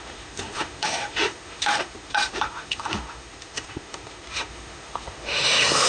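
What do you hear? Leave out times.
Cutlery clinking and scraping against a bowl of acorn jelly in slushy iced broth as it is stirred, many small clicks.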